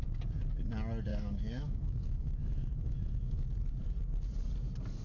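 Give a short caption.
Car engine and tyre noise heard from inside the moving car's cabin, a steady low rumble.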